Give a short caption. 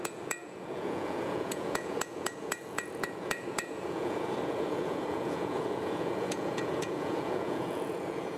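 Hand hammer striking a red-hot brass bar on a steel anvil.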